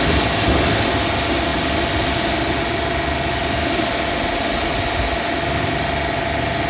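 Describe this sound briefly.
Pressure washer running, its lance jet hissing steadily as it rinses snow foam off a car's paintwork, with the machine's motor running under the spray.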